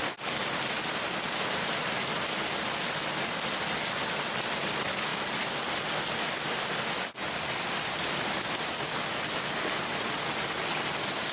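Hail mixed with heavy rain pelting down, a dense steady hiss of countless impacts that drops out briefly twice.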